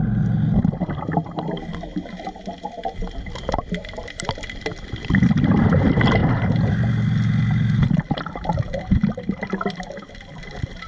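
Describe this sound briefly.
Scuba diver breathing through a regulator underwater: repeated bursts of exhaled bubbles gurgling past the microphone, with quieter hissing inhalations between them.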